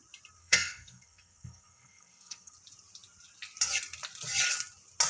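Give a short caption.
Flat metal spatula scraping and stirring cashews in a thin layer of ghee in an aluminium kadai.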